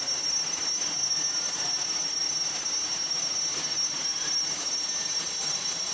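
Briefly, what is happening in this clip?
Heavy-duty lathe turning a large metal drum, the cutting tool shearing metal with a steady, high-pitched squeal.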